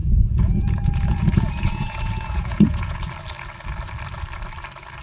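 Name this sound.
wind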